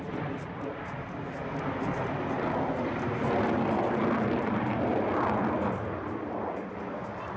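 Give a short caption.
Fighter jet flying aerobatics overhead: loud jet engine noise that swells and fades a little as the aircraft manoeuvres.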